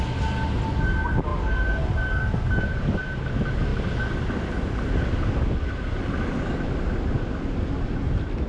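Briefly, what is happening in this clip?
Wind rushing over the microphone of a moving bicycle's camera, with ocean surf breaking on the rocks beside the path.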